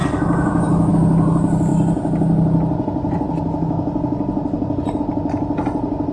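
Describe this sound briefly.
Motorcycle engine idling steadily.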